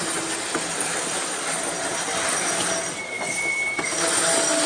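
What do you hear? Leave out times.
Loaded grain hopper cars of a freight train rolling past close by, steady wheel-on-rail noise.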